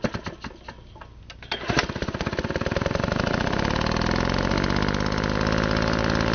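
An engine clattering at first, then starting about one and a half seconds in and running steadily, its speed rising briefly and then holding.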